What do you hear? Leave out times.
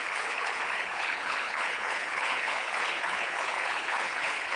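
Audience applauding steadily.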